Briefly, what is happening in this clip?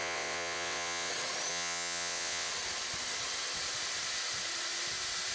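Corded electric drill, fed through a variable voltage regulator, running with a steady motor whine whose pitch rises as the voltage is turned up and falls as it is turned down.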